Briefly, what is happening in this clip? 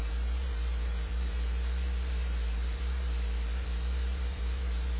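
Steady low hum throughout.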